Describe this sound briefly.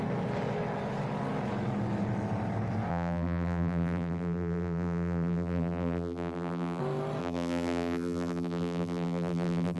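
Several dirt-track race car engines running around the oval, their pitch rising as the cars accelerate and falling as they lift off.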